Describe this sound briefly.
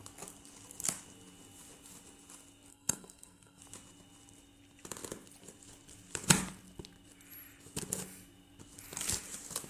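A cardboard shipping box being opened with scissors: scattered snips, scrapes and clicks as the blades work along the packing tape, with cardboard and tape crinkling and tearing.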